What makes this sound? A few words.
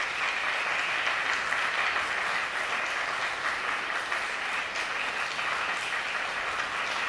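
audience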